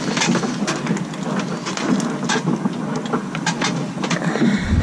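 Spoon and food pouch scraping and clicking against a ceramic mug as a thick rehydrated meal is scooped out: scattered irregular clicks and scrapes. Near the end a loud rush of wind and sea noise on the microphone cuts in.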